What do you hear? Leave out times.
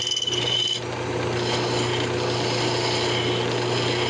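A fingernail gouge cuts a spinning cocobolo blank on a wood lathe: a scraping hiss that comes and goes as the tool is worked along the wood.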